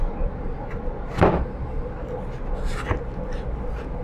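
Clicks and taps of hard plastic camera gear being handled: one sharp click about a second in, then a few softer clicks later on.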